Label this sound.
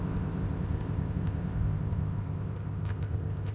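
engine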